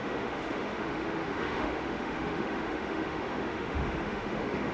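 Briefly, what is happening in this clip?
A crow cawing.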